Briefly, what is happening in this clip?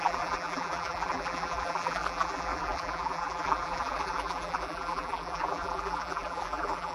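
A dense crowd of pond fish thrashing at the water's surface in a feeding frenzy, making a steady, churning splash.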